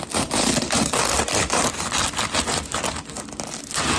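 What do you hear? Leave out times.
A knife sawing through the crisp crust and crumb of a sourdough loaf, with rough scraping and crackling strokes.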